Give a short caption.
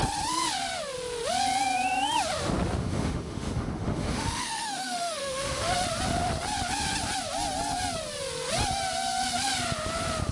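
DJI FPV drone's motors and propellers whining, the pitch sliding up and down as the throttle changes, with a rush of wind noise that swells at times.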